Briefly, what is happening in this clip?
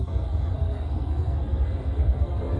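Cabin noise inside a Solaris Urbino 18 electric articulated bus under way: a steady low rumble.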